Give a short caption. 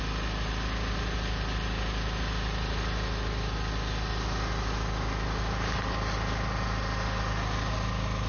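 An engine running steadily with a deep, even hum throughout.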